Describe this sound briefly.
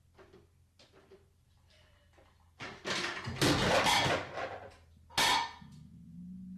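Plastic Tupperware-style containers knocked off a shelf by a cat.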